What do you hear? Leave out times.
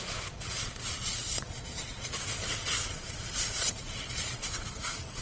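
Paper towel rubbing and crinkling against a knife blade in short, irregular wiping strokes, clearing baking-soda paste off the scrubbed blade.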